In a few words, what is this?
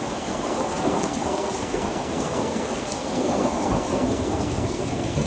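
thunderstorm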